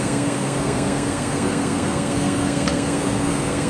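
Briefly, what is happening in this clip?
Steady electrical hum of a standing Go-Ahead electric multiple unit's equipment, a constant low tone under a thin high whine.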